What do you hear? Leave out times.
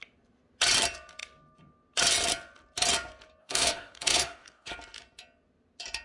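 Metal-on-metal taps and clanks at irregular intervals, each with a short ringing note, from a homemade valve spring compressor and tools on the valve springs of a BMW M54 cylinder head as the tool is adjusted.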